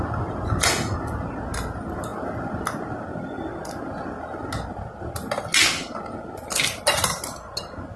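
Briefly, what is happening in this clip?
Irregular clicks and clacks of a First Gear die-cast toy front-loader garbage truck's arms, forks and bin being worked by hand, with a few louder clacks among them.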